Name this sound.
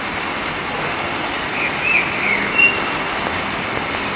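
outdoor ambience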